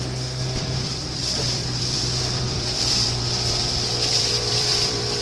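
Boat engine running at a steady speed, a constant low hum, with wind and choppy water rushing past the hull.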